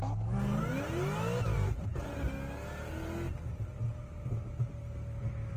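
High-horsepower V8 performance car launching into a full-throttle pull in a roll race. The engine note jumps up suddenly, climbs in pitch, dips briefly at a gear change about one and a half seconds in, then climbs again and holds a hard pull.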